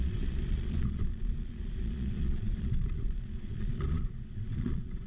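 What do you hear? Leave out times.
Engine and propeller of a modified homebuilt Volksplane VP-2 light aircraft running steadily, heard from inside the cockpit.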